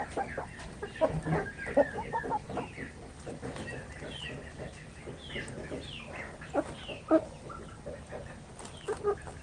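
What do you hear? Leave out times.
A rooster and hens clucking softly in short clusters of three or four notes while they peck food from a metal bowl.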